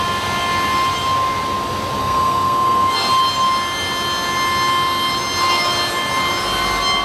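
High-speed milling spindle of a five-axis machining centre cutting aluminium: a steady high whine with several higher tones over a hiss of cutting noise, briefly rougher a few times as the cutter works.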